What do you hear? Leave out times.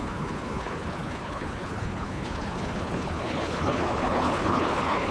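Cercanías Madrid electric commuter train moving through a station.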